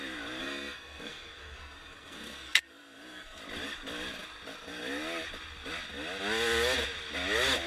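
Enduro dirt bike engine revving up and down in quick bursts as it is ridden over rocky singletrack, with a sharp knock about two and a half seconds in. The engine note eases just after the knock, then revs harder near the end.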